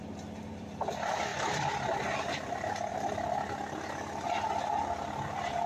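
A WM810 woodchipper, driven by a compact tractor, running steadily; about a second in it starts chewing brush, a loud, dense crackling and grinding over the steady machine hum as branches are fed through.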